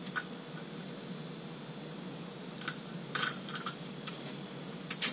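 Short metallic clicks and scrapes of fishing pliers working a hook free from a fish, in quick clusters starting about three seconds in, over a steady low hum.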